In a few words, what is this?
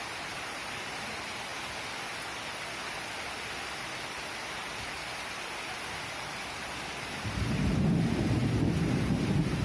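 rain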